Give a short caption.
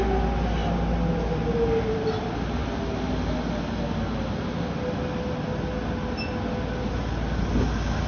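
Mitsubishi GTO-thyristor VVVF inverter and traction motors of a Nagoya subway 5050 series train, heard from inside the car over a deep rumble of wheels on rail, as the train slows into a station.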